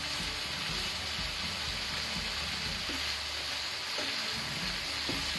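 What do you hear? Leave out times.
Chicken pieces, potatoes and tomato masala sizzling steadily as they open-fry in a non-stick frying pan, stirred now and then with a wooden spatula.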